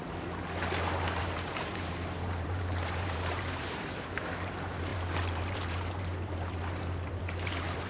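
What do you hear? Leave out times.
Steady low drone of a passing ship's engine.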